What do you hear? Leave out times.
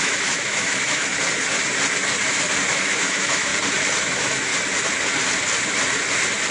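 Wooden slat mill running steadily under a running dog, its slats and rollers making a continuous rolling clatter.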